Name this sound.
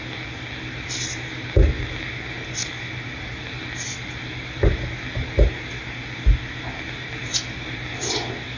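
orange peeling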